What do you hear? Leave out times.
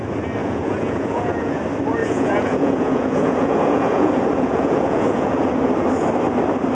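Freight train cars rolling past.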